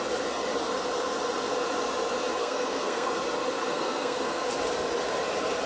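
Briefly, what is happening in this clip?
Handheld hair dryer running steadily, blowing across wet acrylic paint. Two brief clicks are heard.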